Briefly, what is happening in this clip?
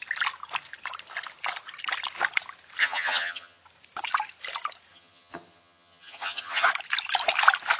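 Water splashing and sloshing in a steel bowl as hollowed bell peppers are rinsed by hand, in irregular bursts.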